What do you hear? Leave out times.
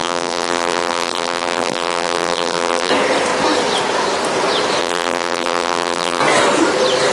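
A steady buzzing hum, like insects.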